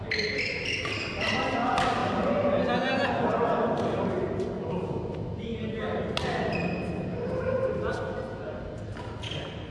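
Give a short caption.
Badminton doubles rally: rackets striking the shuttlecock in sharp, irregularly spaced cracks, echoing in a large sports hall, over a background of voices.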